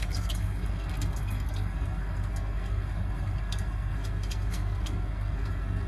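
Liquid ramen seasoning squeezed out of a plastic sachet and dripping into a pot of water, with many short crinkles and clicks as the packet is pinched and worked empty, over a steady low hum.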